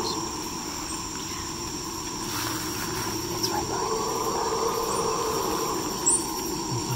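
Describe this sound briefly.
Amazon rainforest insect chorus: a steady high-pitched buzzing, under a lower hum that swells and fades a few times. A few short, high chirps break in.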